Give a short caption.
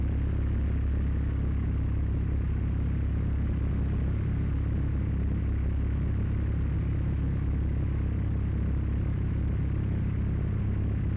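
Zlin Z 42's six-cylinder Avia M 137 piston engine and propeller running steadily in flight, heard inside the cockpit as a loud, even, deep drone with rushing air noise over it.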